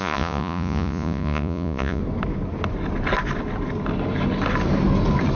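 Camera handling noise: cloth rubbing and scraping against the microphone, with scattered clicks and knocks, over a low steady rumble.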